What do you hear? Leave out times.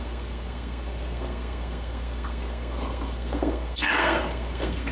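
A man sipping beer from a glass.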